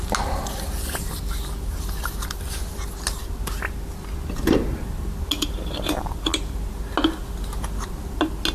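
Scattered light clicks and taps of a piston and connecting rod being handled and a pump oil can being worked to squirt two-stroke oil onto it, with a cluster of clicks about five to seven seconds in. A low steady hum lies underneath.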